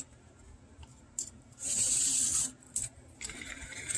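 Pull cord of a vintage talking G.I. Joe's voice box being pulled as a test of the record mechanism. There is a loud scratchy rub about two seconds in, then a longer, quieter scratchy sound near the end, with no clear words: the talker is not playing properly in this configuration.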